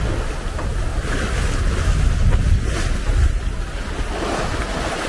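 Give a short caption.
Sea rushing and splashing along the hull of a sailing yacht under sail, with heavy wind noise on the microphone. The rush swells and eases with the waves.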